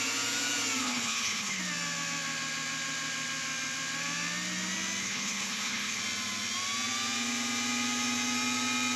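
An electric drill is spinning a homemade generator built from a fan motor, making a steady motor whine with many overtones. Its pitch rises slightly, drops about one and a half seconds in, then climbs a little again near the end as the speed is brought up to push the generator's output toward 14 volts.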